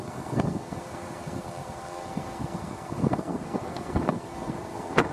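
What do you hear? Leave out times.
Radio-controlled scale model of a Ki-84 Hayate fighter: its motor and propeller run at high power with a high whine during the takeoff run.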